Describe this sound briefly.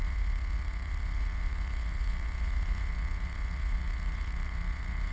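Rushing wind on the camera and a steady high whine during a fast rappel from an aerial tram cabin.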